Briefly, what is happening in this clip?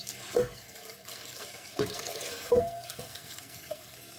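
Tap water running over chili leaves and string beans being washed in a sink basin, with several sharp knocks that ring briefly.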